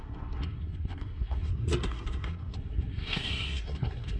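Scattered knocks and clatter of fishing gear being handled in a small boat, over a steady low rumble. A short hiss comes about three seconds in.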